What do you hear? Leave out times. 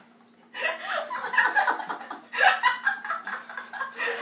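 A man and two women laughing together in several bouts with short pauses between, over a faint steady hum.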